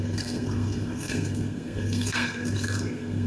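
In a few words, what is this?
dog chewing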